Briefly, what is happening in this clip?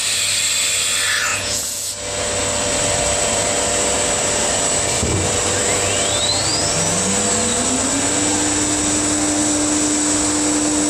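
Automatic nesting CNC router running with a steady machine hum.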